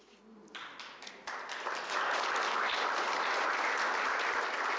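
Audience applauding, starting about a second in and swelling to full strength by about two seconds.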